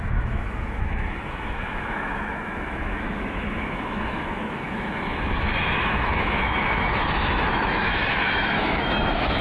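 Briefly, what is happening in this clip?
McDonnell Douglas MD-82 on landing approach passing by.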